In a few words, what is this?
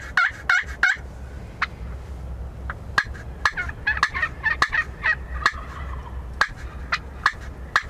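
wild turkey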